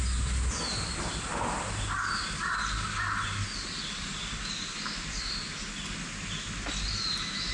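A crow cawing three times in quick succession about two seconds in, over faint high chirping of small birds in woodland.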